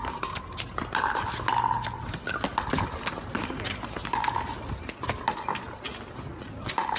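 A pickleball rally: paddles strike the plastic ball and it bounces on the hard court, giving sharp pocks about once a second, eight or so in all.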